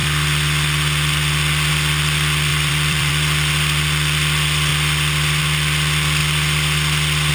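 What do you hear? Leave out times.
Cessna 172's piston engine and propeller running at a steady, unchanging power, a constant drone mixed with a rush of airflow.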